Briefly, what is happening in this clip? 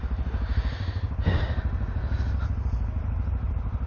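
ATV engine running with a low, pulsing note.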